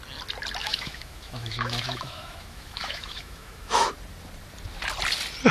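Hands splashing lightly in shallow lake water, with a person's short breathy exhales. The loudest exhale comes about three and a half seconds in.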